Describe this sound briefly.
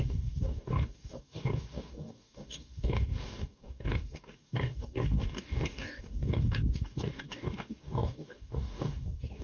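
Oxford Sandy and Black sow grunting over and over in short, low grunts while her piglets suckle: the nursing grunts a sow makes during a feed.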